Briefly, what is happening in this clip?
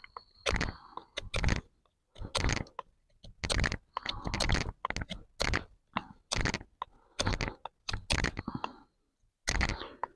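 Fixed-blade bushcraft knife carving a wooden stick.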